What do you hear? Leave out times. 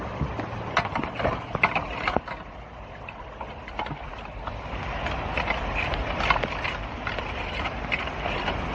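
Floodwater rushing and gurgling down a street storm drain, with the tines of a garden rake repeatedly scraping and clattering on the metal grate as leaves and debris are pulled clear.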